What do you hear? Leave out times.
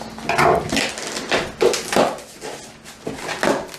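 Cardboard shipping box being opened by hand: flaps pulled up and cardboard scraping and rustling, with a few sharp knocks.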